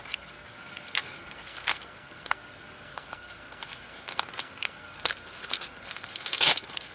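Packaging being handled while the order's items are unwrapped: scattered small clicks and crinkles, with one louder rustle, like wrapping being pulled or torn, about six seconds in.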